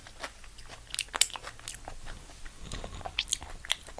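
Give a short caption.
Close-miked eating by hand: wet chewing and mouth clicks on mouthfuls of rice mixed with palak paneer, with crunchy bites now and then.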